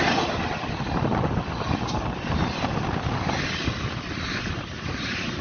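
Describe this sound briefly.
Doublestack container freight train rolling past close by at speed.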